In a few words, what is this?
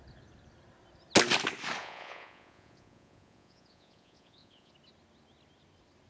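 rifle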